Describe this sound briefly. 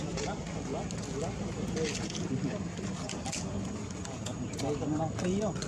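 Indistinct voices chattering in the background, with scattered sharp crackles of dry leaf litter being handled and a faint steady high-pitched whine.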